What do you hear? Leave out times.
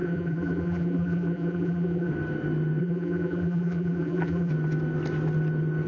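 Cabin noise of a Boeing 737-700 taxiing, with the steady hum of its CFM56-7B jet engines at low thrust.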